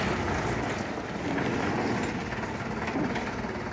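Dump truck engine running while gravel and stones slide and rattle off its raised bed, loudest at first and easing off. A single sharp knock about three seconds in.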